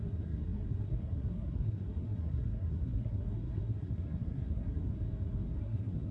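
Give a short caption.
Boeing 737-800's CFM56 turbofan engines running at takeoff thrust, heard from inside the cabin: a steady, loud rumble with a few steady hum tones above it, unchanging throughout.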